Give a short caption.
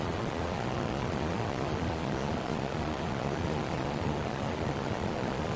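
Steady rushing hiss of a fast river current flowing around rocks.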